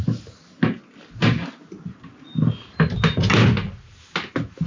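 A door being handled in a small room: a run of sharp knocks and clunks, with the busiest cluster about three to four seconds in.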